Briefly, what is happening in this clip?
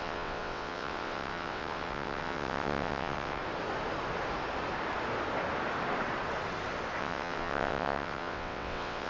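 Airbus A350-900's two Rolls-Royce Trent XWB turbofan engines at takeoff thrust as the jet rolls, lifts off and climbs.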